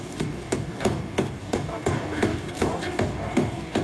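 Rhythmic knocking of a kitchen utensil, about three sharp strikes a second, each strike short and evenly spaced.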